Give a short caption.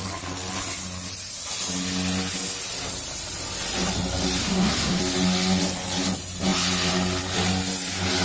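Electric pressure washer running: a motor hum under the hiss of the water jet spraying a car's wheel and tyre. The hum breaks off briefly a few times.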